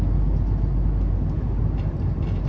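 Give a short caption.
Inside a moving city bus: steady low rumble of the engine and tyres on the road.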